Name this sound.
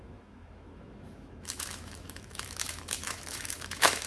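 plastic wrapper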